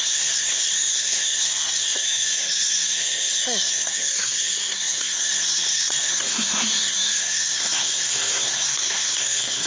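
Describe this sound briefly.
Steady, high-pitched drone of insects.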